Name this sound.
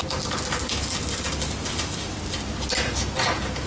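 wood lathe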